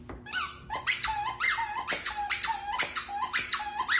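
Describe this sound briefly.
Squeaky dog toy squeaked over and over in quick succession, each squeak a short rising note.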